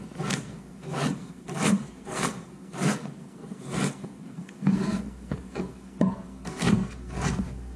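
Chef's knife slicing raw carrot into thin sticks on a plastic cutting board: about a dozen short cutting strokes, roughly one every two-thirds of a second.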